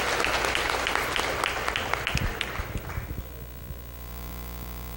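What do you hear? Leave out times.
Audience applauding.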